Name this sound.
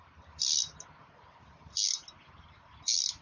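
tap wrench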